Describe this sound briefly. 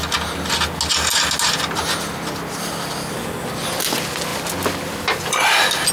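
Scattered metallic clinks and taps of nuts, bolts and tools as the new coilover's top mount bolts are fitted.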